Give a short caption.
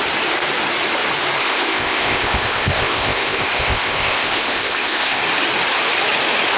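Steady rushing of water in a stream channel, an even hiss.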